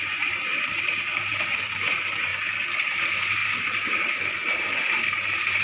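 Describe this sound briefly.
Tap water running steadily into a plastic tub, with intermittent splashing as clothes are rinsed by hand. A steady low hum sits underneath.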